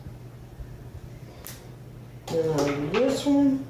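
A woman's short two-part wordless vocal sound, like an "mm-hmm", about two and a half seconds in, its pitch rising into the second part. It comes after a single sharp click about one and a half seconds in.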